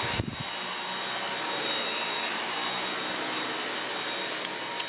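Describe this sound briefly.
Dyson V8 cordless stick vacuum running on standard suction while vacuuming carpet: a steady high whine, with a few sharp knocks in the later part.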